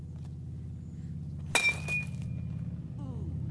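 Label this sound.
bat impact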